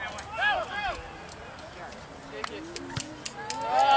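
Several voices shouting short calls across an open rugby field, with scattered faint knocks. A louder, drawn-out shout begins near the end.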